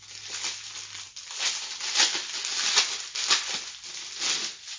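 Clear plastic packaging bag crinkling in irregular rustles as hands work it open.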